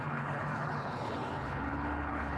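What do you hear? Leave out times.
Freeway traffic with the low hum of heavy vehicle engines.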